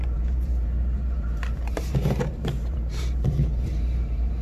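Trading cards being handled and set down on a tabletop: a few faint light taps and slides, over a steady low hum.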